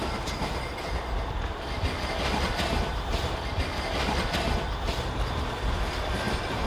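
A train running past on the rails, giving a steady low rumble with wheel noise that lasts the whole time.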